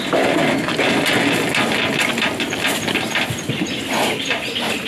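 Sambar deer chewing close up: an irregular run of short wet clicks and crunches, loudest and busiest a second or so in.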